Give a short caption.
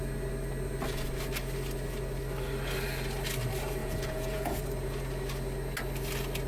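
Steady hum inside an Antonov An-24 turboprop on the ground. A few clicks break it.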